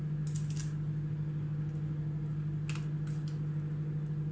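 Teaspoon scraping and clicking against a small plastic tub of soft curd cheese as sugar and cinnamon are stirred in: a few quick strokes about half a second in and again about three seconds in. Under it, a microwave oven is running with a steady hum.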